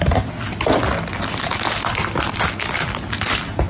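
Paper and plastic model-kit packaging crinkling and rustling in the hands as the box is opened and the manual and bagged parts are handled: irregular crackles, with one louder sharp click about a second in.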